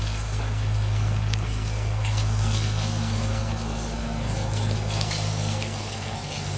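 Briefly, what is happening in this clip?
Water from a garden hose spraying onto a horse's wet coat and splattering onto the ground, a constant patter of drops.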